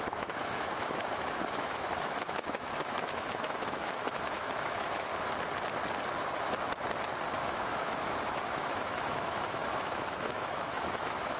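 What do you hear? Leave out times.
Steady, even rush of airflow and engine noise in the open cockpit of a PT-13 Stearman biplane in flight, the wind pouring over the microphone.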